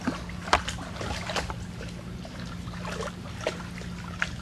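Small waves lapping and splashing at the lake shoreline in irregular little slaps, over a steady low hum.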